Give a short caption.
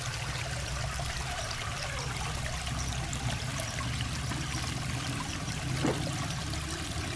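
Steady rush of a rocky river running over stones.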